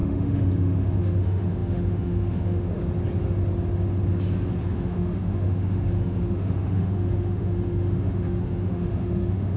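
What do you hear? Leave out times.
Regional train running at steady speed, heard from inside the passenger car.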